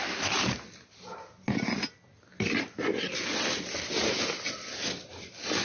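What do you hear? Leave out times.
Plastic scoop digging damp potting soil out of a plastic sack and tipping it into a plastic tub: crinkling of the sack, scraping of soil, and a few sharp knocks of the scoop, in irregular bursts with short pauses.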